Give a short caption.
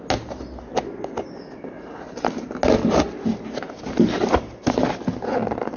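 Clear packing tape on a cardboard box being slit with a scissor blade and peeled away, with irregular scraping, ripping and knocks against the box.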